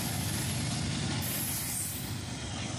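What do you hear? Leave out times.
Freight train of railroad tank cars rolling past: a steady rumble of steel wheels on the rails, with occasional clacks.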